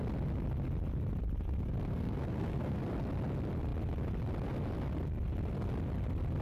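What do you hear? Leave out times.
Helicopter in flight: a steady rush of engine and rotor noise mixed with wind on the microphone, heaviest in the low range and unchanging in level.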